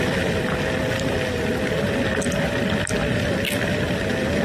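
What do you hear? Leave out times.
NIU KQi2 electric kick scooter riding over a gravel road: the electric motor gives a steady whine that wavers slightly with speed, over the rolling rumble of the tyres. Sharp clicks and rattles from the gravel come throughout.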